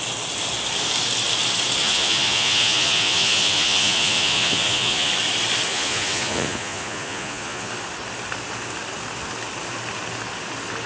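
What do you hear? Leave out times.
Heavy rain falling steadily, a continuous hiss that swells louder and eases off in slow waves.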